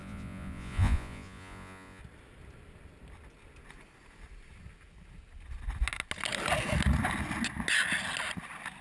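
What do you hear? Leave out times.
Air rushing over the microphone as an engine-out paramotor glides in after its spark plug blew out.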